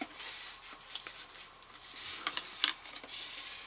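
Hands handling a trim board wrapped in adhesive wood-grain contact paper, rubbing and creasing the paper: soft rustling and rubbing with a few light clicks.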